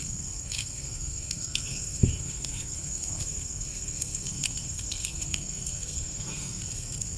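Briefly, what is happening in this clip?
Steady high-pitched insect trill.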